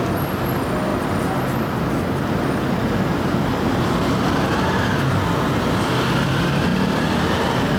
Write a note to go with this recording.
Paisagem Sonora de um prédio da rua Joaquim Nabuco na cidade de Fortaleza. Gravação do filme "O que tem na caixa?" de Angélica Emília. Soundscape - Building on the Joaquim Nabuco Street in Fortaleza.